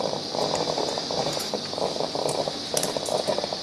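Steady operating-room hiss with faint crackling and a few light clicks of steel surgical instruments (needle holder and forceps) as a skin incision is sutured.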